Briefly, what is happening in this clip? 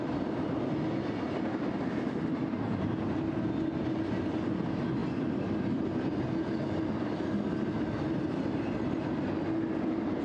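Loud, steady rolling noise of the steel wheels of a BNSF double-stack intermodal freight train passing close by, as its container cars go past at speed.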